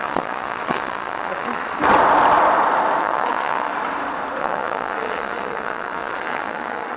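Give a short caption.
Ice rink ambience: hockey skates carving and scraping across the ice in a steady wash of noise, with occasional stick and puck clicks and faint distant voices.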